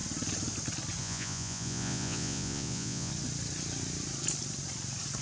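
A small engine running steadily at a low, even pitch, with a few faint ticks over it.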